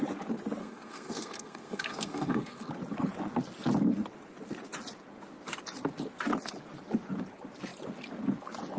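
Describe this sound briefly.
A floating gillnet being set by hand from a small fibreglass boat: irregular splashes and knocks as the wet net and its floats go over the side and a wooden paddle bumps the hull.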